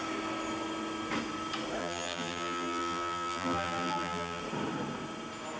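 Amada Promecam ITPS2 30.12 press brake running a bend on a sheet-metal strip: a steady machine hum with a held whine, and a few sharp clicks and knocks from about a second in as the ram comes down and the sheet folds.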